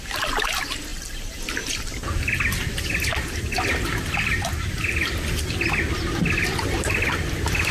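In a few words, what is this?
bird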